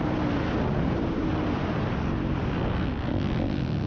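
Piranha P190 pit bike's single-cylinder four-stroke engine running under throttle while riding, with wind rushing over the microphone. The engine note is clear at first, gets mostly buried under the wind noise, and comes back near the end.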